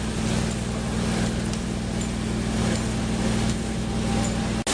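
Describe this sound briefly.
Fire apparatus diesel engine running steadily under pump load, a low even drone.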